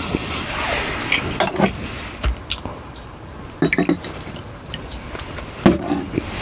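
Soju poured from a green glass bottle into a small glass shot glass, with a quick run of clinks during the pour and a single sharp knock about five and a half seconds in.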